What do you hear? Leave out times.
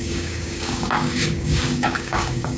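A wet foam sponge being squeezed and pressed in a plastic basin of soapy rinse water, water squishing out of it and running back into the basin.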